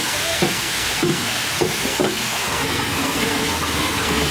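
Hot oil sizzling steadily in a large steel cooking pan as onion paste, then garlic and green chili paste, are tipped in to fry.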